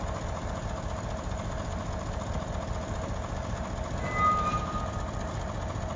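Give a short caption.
Boom truck's engine running steadily, driving the crane as it hoists a large steel floater.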